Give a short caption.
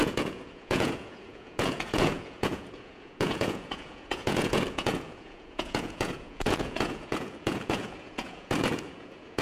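Aerial fireworks shells bursting in quick succession.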